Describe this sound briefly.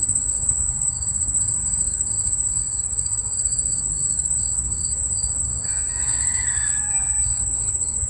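Outdoor insect chorus.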